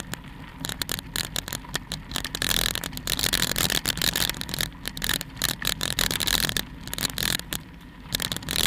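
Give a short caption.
Tyres rolling over a gravel dirt track: a continuous, irregular crunching and crackling of loose stones that swells and eases as the surface changes.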